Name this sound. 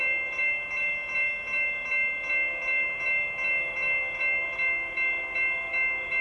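crossing bell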